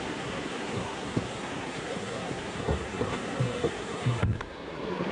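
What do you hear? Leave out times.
Steady rushing of water pouring through a river sluice.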